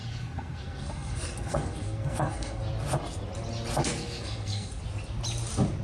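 A few light knocks and clicks, spaced irregularly, over a low steady hum.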